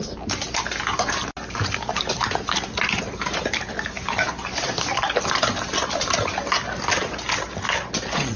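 Golden retrievers crunching hard biscuit dog treats taken from a hand: quick, irregular crunches and chewing.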